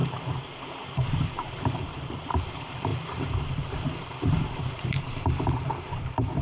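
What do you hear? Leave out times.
A canoe running whitewater rapids.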